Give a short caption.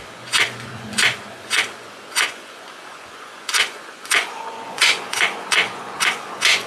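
Chef's knife slicing garlic cloves thinly on a wooden cutting board.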